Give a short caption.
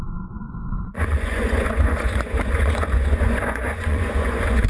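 Rushing water and spray of a wave over a surfboard-mounted action camera, with wind buffeting the microphone.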